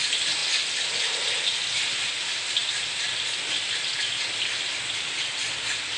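Food frying in hot oil in a wok on a gas stove: a steady, dense crackling sizzle with an occasional sharp tick.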